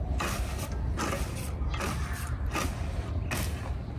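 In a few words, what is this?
hoe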